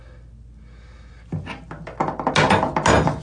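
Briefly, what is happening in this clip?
A large steel wrench clanking and scraping against the bathtub as it is taken off the drain and set down.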